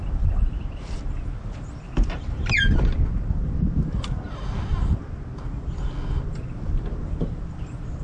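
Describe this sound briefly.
Wind buffeting the microphone with a steady low rumble while a bass angler handles his rod and reel.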